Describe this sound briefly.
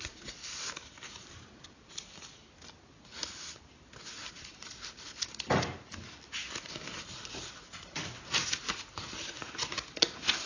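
Pages and paper inserts of a handmade junk journal being handled and flipped: irregular rustling, crinkling and scraping of paper.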